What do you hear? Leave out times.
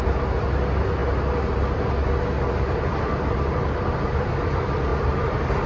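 Scania N94UD double-decker bus engine and ZF Ecomat five-speed automatic gearbox running steadily under way, a constant drone with a couple of steady tones and a few light rattles.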